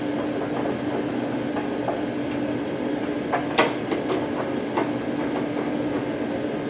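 Screwdriver turning in the front door screws of a Hach TU5400sc turbidimeter as they are tightened: a few small clicks and scrapes, the sharpest a little under four seconds in, over a steady low hum.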